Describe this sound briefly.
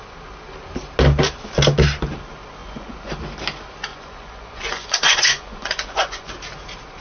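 Cotton-covered craft wire being bent and twisted together by hand: scratchy rubbing in short bursts.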